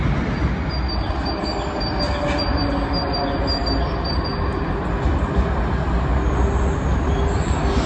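Double-deck electric multiple unit approaching on the line: a steady low rumble of wheels on rail with a faint motor hum, growing slightly louder near the end.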